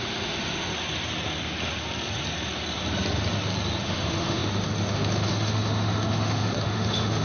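Farm tractor's diesel engine running as it drives toward the microphone, growing louder about three seconds in, over a steady hiss. A single sharp snap near the end.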